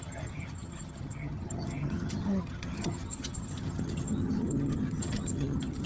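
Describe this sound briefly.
Huskies play-fighting: dog sounds from the scuffle with scattered short clicks and jingles from a chain collar.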